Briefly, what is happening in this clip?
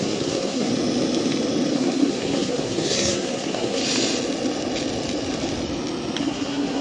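Fish frying in hot oil: a steady crackling sizzle.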